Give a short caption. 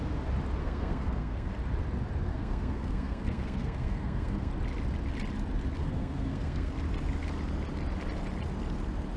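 Steady city road traffic: cars and trucks running in the lanes alongside a bicycle lane.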